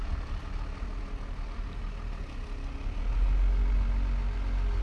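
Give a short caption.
Old truck's engine running with a heavy low rumble.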